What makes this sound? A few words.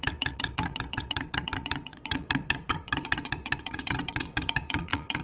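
knife on glass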